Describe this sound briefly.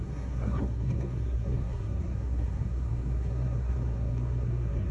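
Light single-engine propeller airplane's piston engine heard from inside the cockpit, running at reduced power through the landing and rollout.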